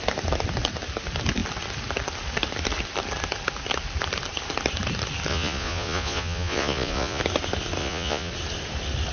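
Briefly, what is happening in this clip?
Steady rain falling: a constant hiss of rain with many sharp ticks of single drops landing close by.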